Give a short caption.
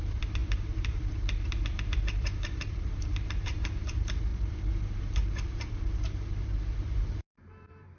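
Domestic cat chattering while staring out of a window: bursts of rapid, sharp jaw clicks over a steady low rumble.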